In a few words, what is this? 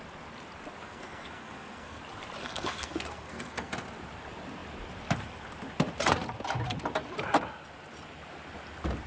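boat motor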